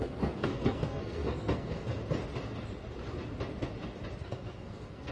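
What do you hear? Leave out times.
Keikyu electric train running over pointwork, its wheels clacking rapidly and irregularly over rail joints and switches, growing steadily quieter.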